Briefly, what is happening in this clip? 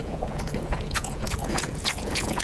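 Close-miked eating sounds: rice and curry being squished and mixed by hand and chewed with the mouth open, giving wet squelches and irregular clicks and smacks throughout.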